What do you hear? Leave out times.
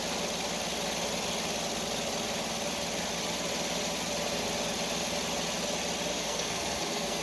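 Sawmill engine running steadily at constant speed.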